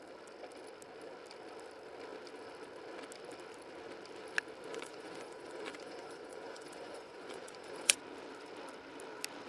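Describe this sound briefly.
Bicycle riding along a road: steady tyre and drivetrain noise picked up close by a camera mounted low on the bike.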